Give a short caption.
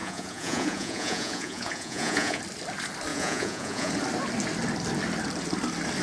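Water splashing and trickling as a herd of African elephants drinks at a waterhole, sucking water up with their trunks and spilling it.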